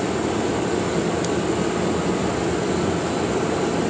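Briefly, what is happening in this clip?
Steady, even background drone of a running machine, with a few faint light clicks as small revolver parts are handled.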